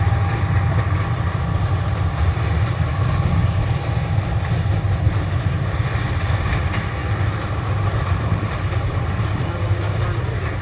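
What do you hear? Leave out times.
Metre-gauge passenger train rolling away on the track, a steady low rumble.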